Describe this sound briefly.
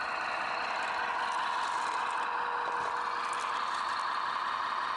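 Radio-controlled model Peterbilt logging truck driving, its drive and sound running steadily with scattered clicks and crackles.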